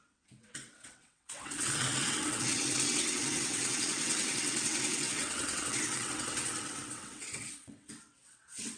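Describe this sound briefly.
Electric hand mixer running steadily, its beaters whisking cake batter in a stainless steel bowl.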